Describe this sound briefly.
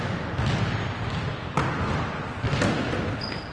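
Basketball thudding on a hardwood gym floor and being caught.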